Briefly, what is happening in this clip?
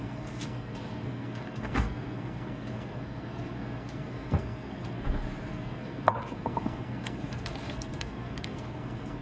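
Scattered clinks and knocks of metal utensils and a metal serving tray being handled, over a steady background hum.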